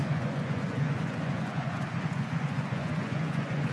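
Loud, steady stadium crowd noise from a football crowd reacting to a shot that goes close.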